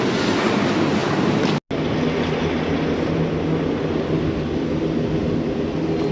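A steady mechanical drone with a constant low hum, broken by a brief dropout about one and a half seconds in.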